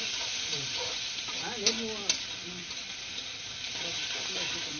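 Steady sizzling hiss of food cooking, with two sharp pops close together about two seconds in.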